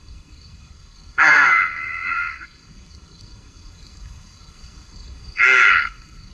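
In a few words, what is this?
bird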